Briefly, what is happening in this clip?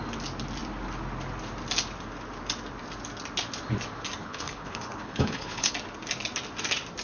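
Packaging of a perfume box being handled and opened by hand.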